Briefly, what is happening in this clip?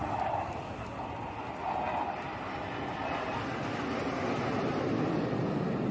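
Jet engines of three military jets flying past in formation.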